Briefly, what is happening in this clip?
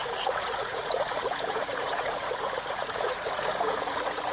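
Stream water running and trickling steadily over rocks.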